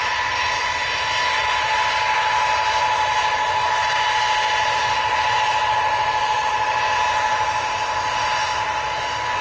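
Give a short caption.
The three Soloviev D-30KU-154 turbofans of a Tupolev Tu-154M whining steadily at taxi power: two steady high tones over a continuous rushing hiss, swelling and easing a little in level.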